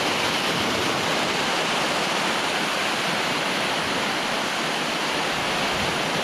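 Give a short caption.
Surf on a shallow beach.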